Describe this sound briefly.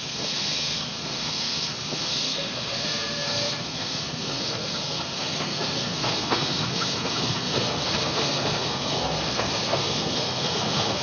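Miniature steam locomotive Excalibur chuffing as it hauls a passenger train.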